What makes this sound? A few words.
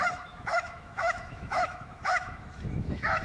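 dog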